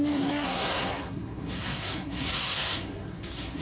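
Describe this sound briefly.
Sanding or rasping on a foam surfboard blank.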